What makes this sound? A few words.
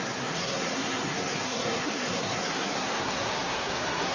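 waterfall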